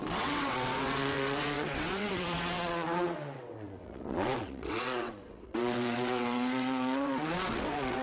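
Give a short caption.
Lancia Stratos HF rally car's Ferrari Dino V6 engine revving hard as the car accelerates on loose gravel. The pitch climbs and drops several times with gear changes and lifts.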